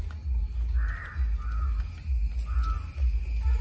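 Three short, harsh bird calls, the first about a second in and the others near the middle, over a steady low rumble.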